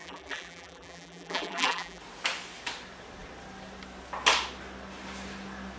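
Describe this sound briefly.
Spatula knocking and scraping against a plastic mixing bowl as thick carrot cake batter is worked out into a foil baking pan: a series of short, sharp knocks.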